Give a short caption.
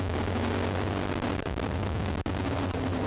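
Rally car at speed, heard from inside the cabin: loud, continuous engine and road noise.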